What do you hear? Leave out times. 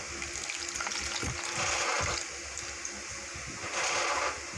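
Metal wire whisk beating egg and sugar in a plastic bowl.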